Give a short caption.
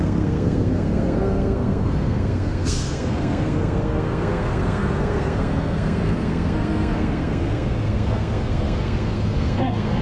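Vehicle on the move: a steady, loud rumble of engine and road noise.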